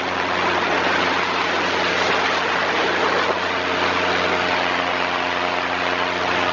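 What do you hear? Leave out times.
Paramotor engine and propeller droning steadily in flight, with wind rushing over the microphone.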